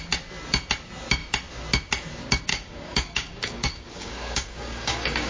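Two hand hammers striking a 5160 spring-steel sword blade in turn on an artillery-shell anvil during forging: a ringing double strike nearly twice a second. The hammering stops about four and a half seconds in, followed by a few light taps.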